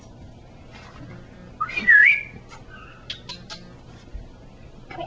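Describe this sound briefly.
Two short, loud whistles calling the dog: a quick rising one.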